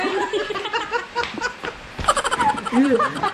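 A man laughing in repeated short bursts, mixed with bits of talk, with a brief sharp noisy burst about halfway through.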